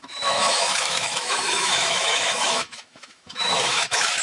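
Hand-held electric drill running in two bursts of about two seconds each, separated by a short pause, its bit cutting into a steel bar clamped in a vise to widen a hole.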